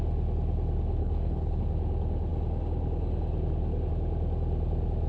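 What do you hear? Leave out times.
Piper Archer III's four-cylinder Lycoming engine idling, heard from inside the cockpit.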